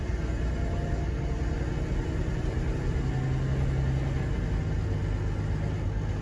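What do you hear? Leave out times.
Euro 3 Volvo D9B diesel engine of a Volvo B9TL double-decker bus, heard from inside the lower deck, running hard under load along with road noise.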